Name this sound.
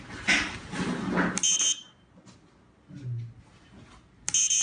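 electronic buzzer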